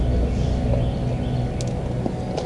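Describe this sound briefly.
A spade chopping and scraping into soil and roots, many short sharp strikes.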